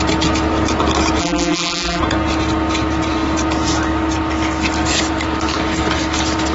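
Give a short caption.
Scissors snipping through the thin cardboard of a snack box: faint, irregular snips and small clicks over a steady low hum.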